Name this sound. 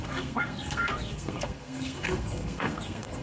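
pheasant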